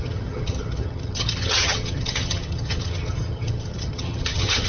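Trading-card pack wrappers being torn open and crinkled by hand, in short bursts. The loudest comes about one and a half seconds in and another near the end, over a steady low hum.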